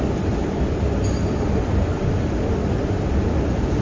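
Long escalator running, a steady low rumble with a hiss over it. A faint, brief high squeak comes about a second in.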